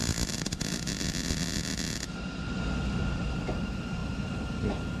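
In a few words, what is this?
welder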